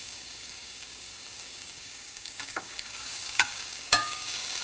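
Minced onion and tomato paste sizzling softly in butter in a stainless steel sauté pan. A spatula stirs the mixture, and in the second half it knocks against the pan a few times. The loudest knock leaves a brief metallic ring.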